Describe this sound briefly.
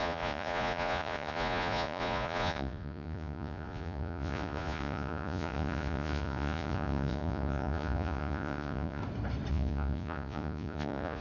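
Manual pallet jack rolling a loaded pallet of stacked plastic produce tubs across a concrete floor.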